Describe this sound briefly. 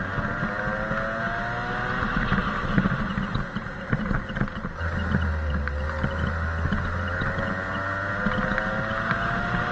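Racing kart engine heard onboard at full throttle.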